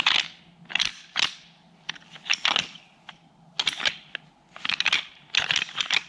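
Sharp clicking and clacking of hard objects knocked or handled together, in a dozen or so short, uneven bursts.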